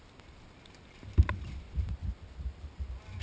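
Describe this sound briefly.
Airsoft M4 rifle firing two long full-auto bursts of rapid, evenly spaced shots.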